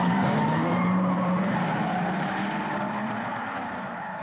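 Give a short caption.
Drift cars sliding, with engines revving up and down in repeated rising and falling sweeps and tyres squealing and skidding.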